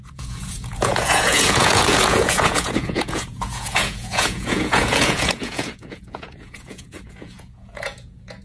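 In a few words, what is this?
snack bag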